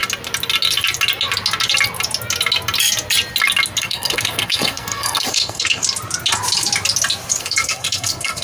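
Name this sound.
spatula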